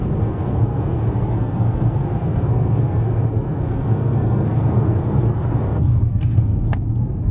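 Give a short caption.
Road noise inside a moving car's cabin: a steady low drone of engine and tyres on the highway.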